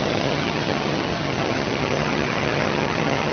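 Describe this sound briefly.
Steady rush of monsoon-swollen river water pouring over a small check dam and churning into white water.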